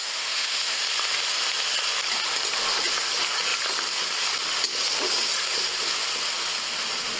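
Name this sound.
frying onions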